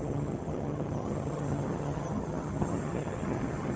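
Steady outdoor background noise, an even hiss with no distinct source, and a single faint click just under three seconds in.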